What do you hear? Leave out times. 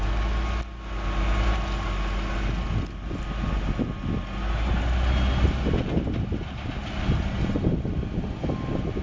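Diesel engines of a Case IH tractor pulling a sugar beet harvester, and of the beet trucks alongside, running in a steady low rumble, with a thin high whine through much of it.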